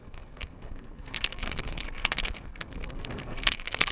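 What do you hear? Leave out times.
Low road rumble from a moving vehicle, picked up by a loosely fixed 808 #3 keychain camera, with frequent clicks and rattles.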